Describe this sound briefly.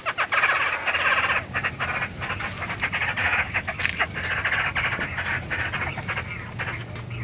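Young black-throated laughingthrushes calling over and over, a dense run of notes that goes on throughout.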